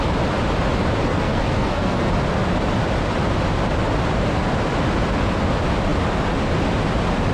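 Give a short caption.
Steady rushing of a mountain waterfall and the white-water rapids below it, the Cascada del Estrecho.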